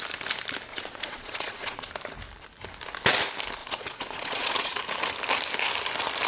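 Plastic poly mailer bag crinkling and rustling as it is handled and worked open, with one sharp snap about three seconds in.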